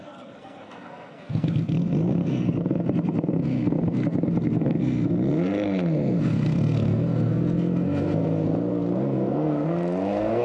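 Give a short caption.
Subaru Impreza WRX STI rally car's turbocharged flat-four engine at full throttle through the gears, its pitch repeatedly rising and dropping at each gear change, in several short passes cut together.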